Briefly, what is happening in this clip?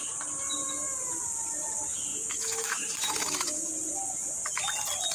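Rose-ringed parakeets pecking at rice.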